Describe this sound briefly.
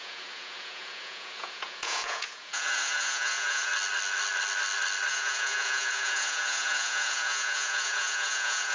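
Drill press cutting a hole in a steel C-channel with a twist drill bit: after some steady noise and a few sharp knocks.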